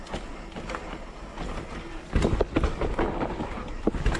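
Downhill mountain bike rolling down a dirt trail, with steady wind and tyre noise; a little over halfway in it gets louder and rougher, with a rapid clatter of knocks and rattles as the bike runs over bumpy ground.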